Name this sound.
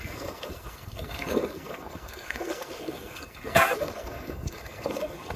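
kayak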